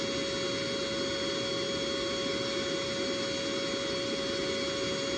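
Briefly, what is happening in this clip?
Built-in 110V electric air pump of a queen-size air mattress running steadily, inflating the mattress. It makes a continuous whir with a constant pitched hum in it.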